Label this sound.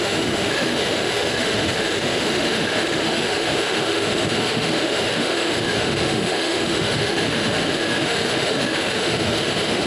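wood lathe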